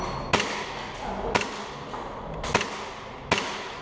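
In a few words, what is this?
airsoft pistol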